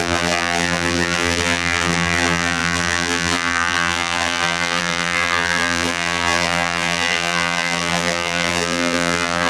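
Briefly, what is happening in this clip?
Eurocopter EC135 helicopter's twin turbines and rotors running at flight power as it lifts off and hovers just above the grass: a steady, loud turbine whine mixed with rotor noise and its ducted Fenestron tail rotor.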